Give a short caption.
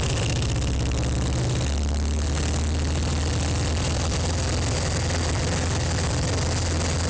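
Kawasaki Vulcan 1500's V-twin engine running while the motorcycle is ridden, loud and steady.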